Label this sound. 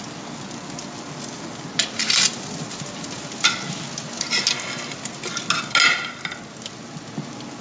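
grill tongs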